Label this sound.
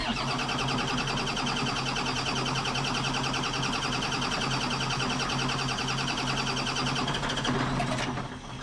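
tractor engine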